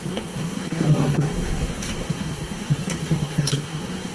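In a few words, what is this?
wind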